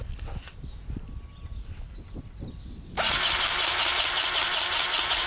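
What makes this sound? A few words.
grease gun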